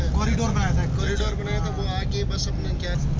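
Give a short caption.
Bus engine and road noise rumbling steadily inside the passenger cabin.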